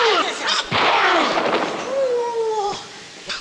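Sharp bangs at the start and about half a second in, each trailed by a swoop falling in pitch, then a held, slightly wavering tone in the second half.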